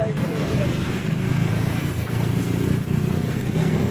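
Hot oil sizzling steadily in a deep fryer as banana spring rolls fry in a wire basket, over a constant low rumble.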